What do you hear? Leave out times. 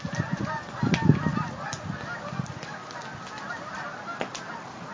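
Many geese honking at once in a steady chorus, with scattered sharp pops and crackles from a wood fire.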